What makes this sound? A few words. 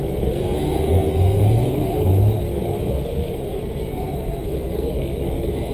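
car engine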